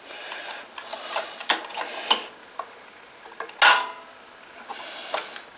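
Pliers clicking and tapping against metal at a lawn mower engine's carburetor, a scatter of small irregular clicks. The loudest is a sharp metallic click with a short ring about three and a half seconds in.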